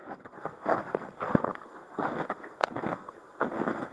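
Footsteps crunching in snow, an irregular series of steps, with one sharp click about three seconds in.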